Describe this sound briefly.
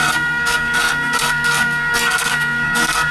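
Stick (arc) welding on thin sheet steel: the electrode arc crackling and popping irregularly, over a steady high electrical whine and a low hum.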